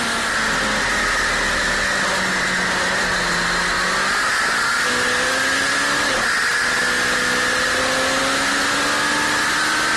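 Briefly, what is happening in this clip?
Sport motorcycle engine at racing speed, heard from the rider's seat. The revs climb and drop repeatedly through the gears and corners.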